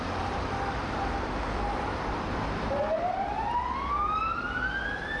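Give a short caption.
A 2007 Scania P270 fire engine's siren in slow wail mode.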